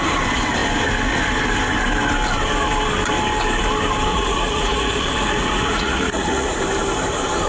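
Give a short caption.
Electric 550 motor and gear drivetrain of an HG P408 RC crawler whining as it drives, the pitch rising and falling several times with the throttle, over a steady hiss.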